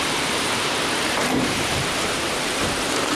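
Steady low background hiss, with one short, sharp sound about a second in and a few faint knocks near the end.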